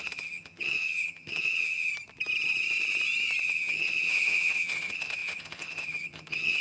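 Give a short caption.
Zeus Megatronix fireworks cake firing rapidly.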